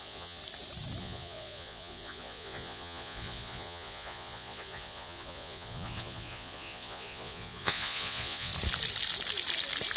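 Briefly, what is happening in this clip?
Oats-coated chicken pieces deep-frying in groundnut oil.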